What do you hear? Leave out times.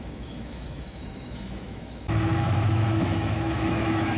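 Short cuts of different background sounds.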